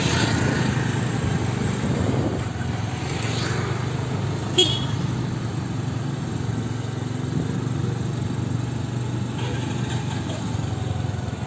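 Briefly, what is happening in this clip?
Street traffic: cars and motorcycles passing one after another over a steady low engine hum.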